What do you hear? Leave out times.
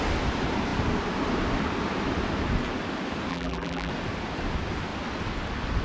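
Sea surf washing steadily against a rocky shore.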